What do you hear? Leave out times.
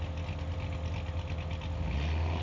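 Chevrolet Corvette C7 Stingray and McLaren 720S V8 engines idling side by side at a drag race start, with two short revs.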